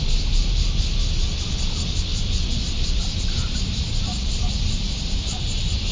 虎頭山環保公園, Taoyuan City - In the mountains of the park
In the mountains of the park, Traffic sound, Cicada sound, Dog